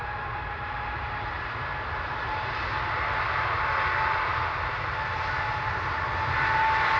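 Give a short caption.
Airliner's engines, a steady whine over a rushing noise, getting steadily louder as the aircraft approaches.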